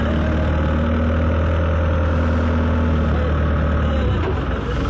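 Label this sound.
forklift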